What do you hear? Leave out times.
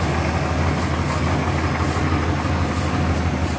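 A 1974 dump truck's engine idling steadily, with an even low note.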